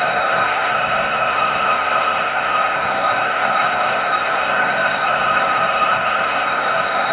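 Hot-air blower running steadily, a rushing of air with a constant motor whine, heating heat-shrink tubing to shrink it tight onto a ribbon end as an aglet.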